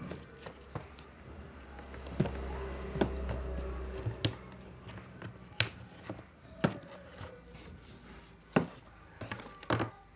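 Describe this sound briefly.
Irregular sharp taps and clicks of fingers handling and pressing a wooden board.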